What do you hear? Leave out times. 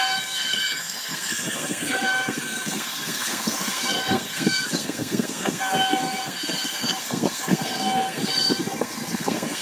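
CNC router carving grooves into a wooden door panel.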